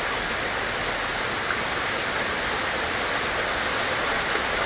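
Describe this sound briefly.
Steady rain falling, an even hiss.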